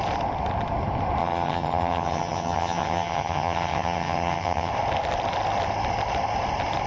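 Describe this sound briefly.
Steady rush of wind and tyre noise picked up by a camera mounted on the handlebars of a road bike descending at speed.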